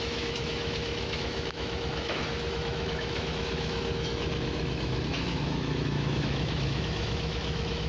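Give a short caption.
Steady street traffic noise with a motorbike engine humming.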